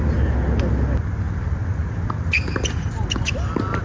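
Tennis balls struck by racquets in a doubles exchange: sharp pops, the loudest about two and a half seconds in and another just before the end, with a few lighter clicks between.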